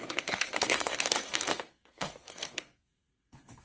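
Plastic-foil pigment pouches from a Formlabs Color Kit crinkling as they are handled and stood upright against one another. The crinkling is densest in the first two seconds, comes again briefly, and stops dead for about half a second near the end.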